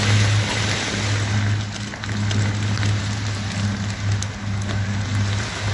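Light rain pattering, with a steady hiss and scattered single ticks of drops, over a steady low hum.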